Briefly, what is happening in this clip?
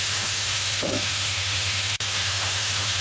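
Chicken pieces, carrots and mushrooms sizzling in a hot nonstick wok as they are stir-fried and tossed with a wooden spatula, with a few short knocks of the spatula and food against the pan.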